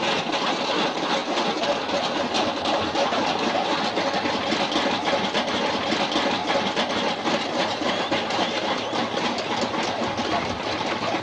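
Film projector running with a steady, rapid mechanical clatter.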